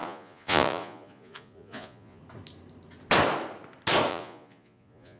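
Four shots from a Glock 22 pistol in .40 S&W, in two pairs: two shots under a second apart, a pause of about two and a half seconds, then two more, each shot with a short fading echo.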